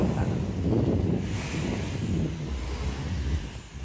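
Wind noise on the microphone and road noise from a moving electric bike, an irregular low rumble with a brief brighter hiss around two seconds in, easing off near the end.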